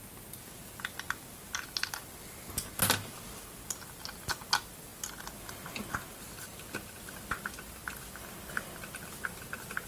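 Hand screwdriver driving a small screw into the plastic housing of a JBL Creature satellite speaker: scattered light clicks and ticks, with a quicker run of small ticks in the second half as the screw turns.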